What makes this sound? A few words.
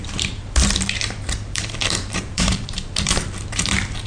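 slime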